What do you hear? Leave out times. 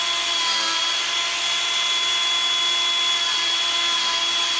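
Angle grinder running steadily and grinding into oak wood: a constant whine over rough abrasive noise.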